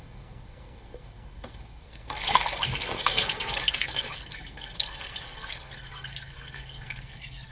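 Automatic transmission fluid splashing and trickling out of the valve body as the transmission filter is pulled free: a brief gush about two seconds in that tapers off into dripping.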